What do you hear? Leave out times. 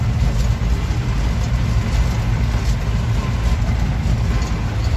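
DT-75 crawler tractor driving, heard from inside its cab: the diesel engine runs steadily under load, mixed with a constant clatter of the steel tracks and scattered small knocks.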